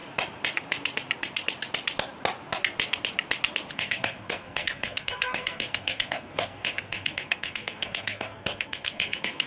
Montreal: Rue St. Catherine - Rue St. Catherine
equipment used: Nagra Ares MII
Spoon Player busking in the street